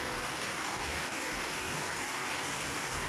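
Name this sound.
rushing water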